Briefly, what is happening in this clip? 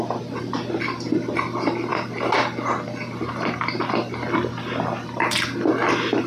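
Close-miked chewing of soft blueberry roll cake: irregular wet mouth clicks and smacks, a few of them sharper.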